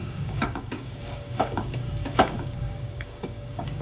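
Wooden spatula knocking and scraping against a steel kadhai while mixing crumbly rice-flour dough, in irregular taps roughly once or twice a second.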